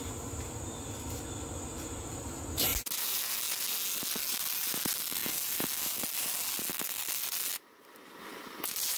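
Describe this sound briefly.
Arc welding a caster bracket to a steel cabinet frame.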